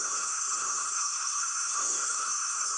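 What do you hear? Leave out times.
Insect chorus of crickets and other insects, a steady high-pitched trilling in several layers.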